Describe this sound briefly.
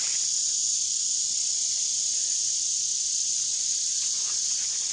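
Steady high-pitched insect chorus.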